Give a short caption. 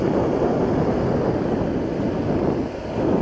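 Wind rushing and buffeting the microphone during a fast downhill skateboard ride, over the steady roll of skateboard wheels on asphalt.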